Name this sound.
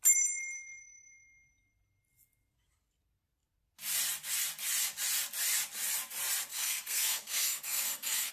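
hand sanding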